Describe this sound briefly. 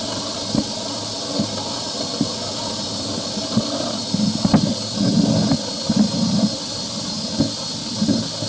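High-pressure drain jetter running, its red hose fed by hand down a kitchen sink drain pipe: a steady hiss of water jetting inside the pipe, with irregular low gurgling surges and knocks.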